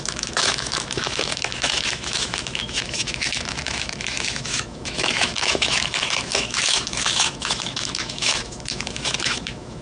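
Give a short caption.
Cardboard-and-plastic blister packaging of a Pokémon booster pack being torn and crinkled open by hand.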